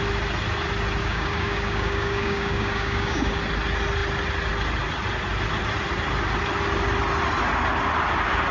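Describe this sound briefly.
Steady low rumble of a motor vehicle.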